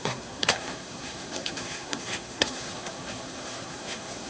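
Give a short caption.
A few sharp clicks and light scraping as a cable connector is worked into its socket on a metal box.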